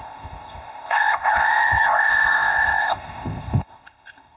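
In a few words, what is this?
rooster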